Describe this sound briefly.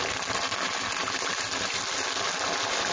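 Raw chicken pieces frying in hot oil with browned onions in an aluminium karahi.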